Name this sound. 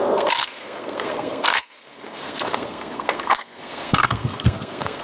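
rifle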